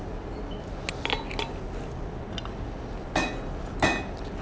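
Three light metal-on-metal clinks with a short ring, after a few faint ticks, as steel tongs and calipers touch a hot iron staple on the anvil while its width is checked.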